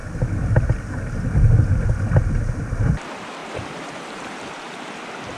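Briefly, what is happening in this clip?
Rushing river water with wind buffeting the microphone, in several short clips that cut abruptly from one to the next.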